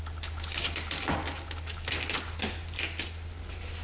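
Irregular light clicks and taps as a peel-and-stick foam edge strip is handled and pressed down onto the floor, over a steady low hum.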